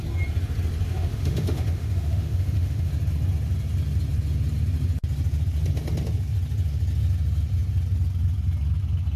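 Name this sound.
car engine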